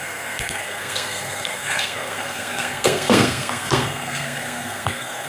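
Sharp plastic clicks and a louder sliding, scraping knock about three seconds in, from the washing machine's plastic detergent drawer being handled and pulled open.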